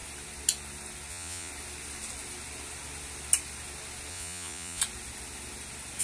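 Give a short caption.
Close mouth sounds of eating siniguelas (Spanish plums) by hand.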